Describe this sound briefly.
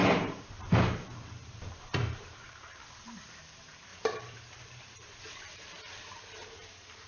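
Cookware handled on a cooktop.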